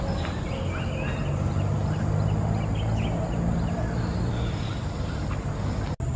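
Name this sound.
bird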